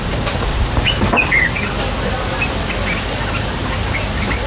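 A few sharp knocks about a second in as a baby vervet monkey moves across a wire cage top, with a short high chirp among them. Faint short chirps are scattered throughout.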